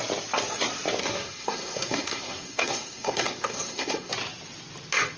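Wooden spatula stirring and scraping chopped vegetables around a metal kadai, irregular clicks and scrapes against the pan with a faint frying sizzle underneath. Two sharper knocks on the pan stand out, about two and a half seconds in and near the end.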